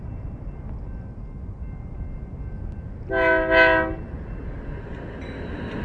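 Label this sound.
freight train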